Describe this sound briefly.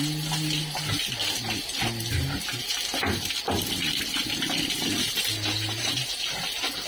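Pigs grunting over and over.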